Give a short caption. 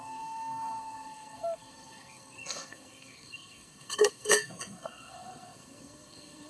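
A common loon's wail: a note that swoops upward.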